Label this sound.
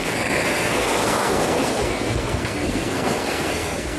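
ocean waves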